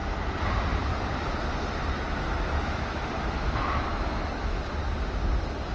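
Wind buffeting the microphone: a gusty low rumble over a steady outdoor hiss.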